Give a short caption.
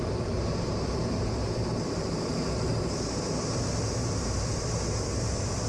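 Inside the cockpit of an A-10 Thunderbolt II in flight: the twin General Electric TF34 turbofan engines and the airflow make a steady loud roar with a constant whine.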